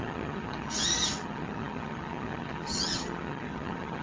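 Hobby servos in a 3D-printed robotic hand whirring as the fingers move: two short high-pitched whirs, about half a second each, one about a second in and one near the end, with a steady hiss underneath.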